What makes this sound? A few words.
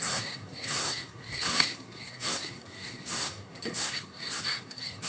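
spray can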